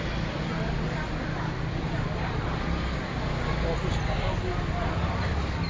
Sanzhong District, New Taipei City, Taiwan - SoundWalk, Traditional markets